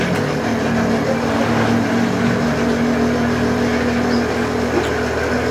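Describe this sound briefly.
Fishing boat's engine running with a steady low hum, its note shifting a few times, over a haze of sea and deck noise.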